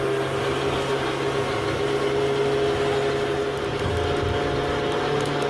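Steady low hum with a faint hiss, with a few faint crackles near the end as the kindling catches in a clay wood-fired stove.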